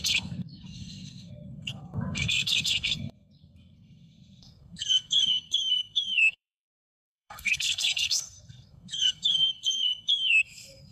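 Caged Javan fulvetta (wergan Jawa) singing. Quick chattering trills alternate with runs of about five clear, high whistled notes, each note sliding down at its end.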